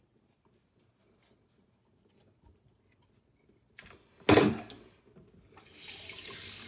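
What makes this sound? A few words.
water tap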